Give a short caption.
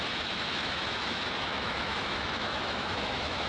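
Boeing C-17 Globemaster III's four turbofan jet engines running with a loud, steady roar as the transport rolls out on the runway after landing.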